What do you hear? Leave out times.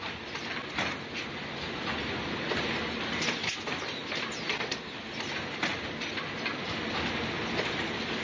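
CBM 900 cement bag making machine running at production speed: a steady, dense clatter of rapid mechanical clicks and knocks over a continuous whir.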